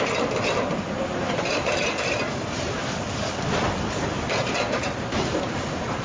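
Gnocchi and tomato sauce sizzling in a stainless steel sauté pan on a gas burner, with scattered clinks and knocks of the pan as it is stirred and tossed.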